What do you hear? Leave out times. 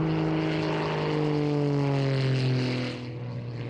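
Edge 540 aerobatic plane's six-cylinder Lycoming engine and propeller droning loudly as it passes low and close.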